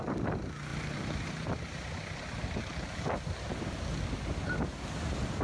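Heavy surf breaking and washing around ocean pier pilings, with strong wind buffeting the microphone in irregular gusts.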